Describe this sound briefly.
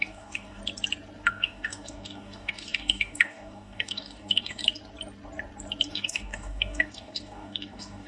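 Water in a reef aquarium trickling and dripping, with many small irregular splashes over a steady low hum.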